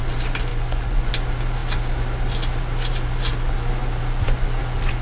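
Scattered light clicks and taps from hands fitting hoses and connectors in a car's engine bay, over a steady low hum.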